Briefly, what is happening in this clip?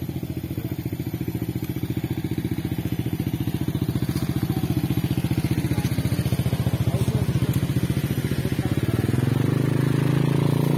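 Motorcycle engine running at low speed close by, with a steady even pulsing.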